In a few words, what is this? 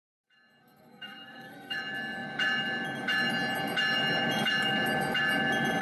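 train bell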